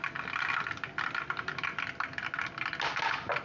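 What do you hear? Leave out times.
Mustard seeds and whole spices (cloves, cardamom, peppercorns) spluttering in hot coconut oil over a high flame: rapid, irregular popping and crackling.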